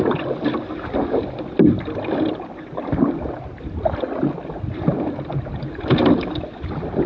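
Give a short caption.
Canoe being paddled: irregular splashing and dripping of water from the paddle strokes, with a few sharp knocks of the paddle against the hull.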